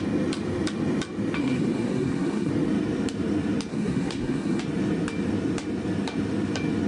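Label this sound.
hammer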